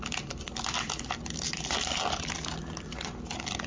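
A foil Panini Prizm basketball card pack being pulled open along its back seam, the wrapper crinkling and tearing, loudest about halfway through.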